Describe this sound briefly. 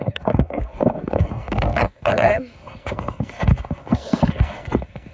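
Irregular knocks and rubbing of a phone being handled right at its microphone as it changes hands.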